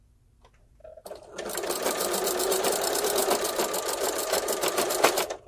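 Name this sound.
sewing machine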